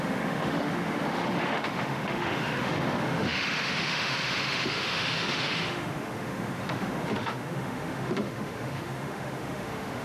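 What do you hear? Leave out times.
Steady rumble of a moving passenger train heard from inside a car.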